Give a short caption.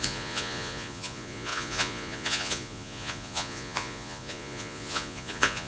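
Tarot cards being handled at a table.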